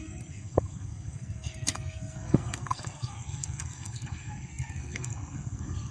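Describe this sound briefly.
Mostly near silence: faint wet sloshing and scattered sharp clicks and splashes of hands and a metal bowl scooping in watery mud, over a steady high buzz. A few faint animal calls come through.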